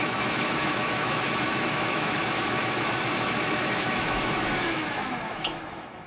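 Small metal lathe running steadily with a brass workpiece spinning in the chuck, then switched off and spinning down from about four and a half seconds in, its sound falling away to quiet. A single sharp click comes near the end of the spin-down.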